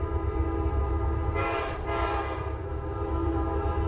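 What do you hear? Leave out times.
An approaching Amtrak GE P42DC passenger locomotive sounds its air horn in a series of long blasts for a grade crossing.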